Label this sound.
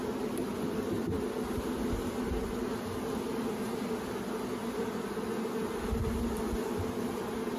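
honey bees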